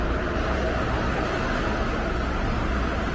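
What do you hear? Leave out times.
Road traffic rumbling steadily.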